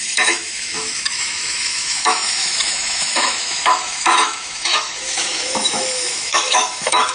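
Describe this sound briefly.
Sausages sizzling on a charcoal grill, with frequent sharp clicks as metal tongs turn them on the grate.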